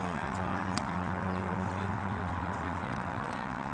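Indistinct distant voices of players and spectators at an outdoor baseball game over a steady low hum, with a single sharp crack about a second in.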